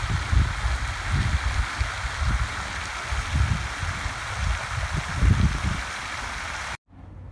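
Fountain jet spraying and its water falling back into the pond: a steady splashing hiss, with irregular low rumbles beneath it. It cuts off suddenly about seven seconds in, leaving a much quieter background.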